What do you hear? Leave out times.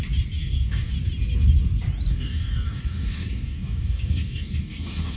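Outdoor field ambience: a steady low rumble, like wind on the microphone, under many short, high chirps of birds calling throughout.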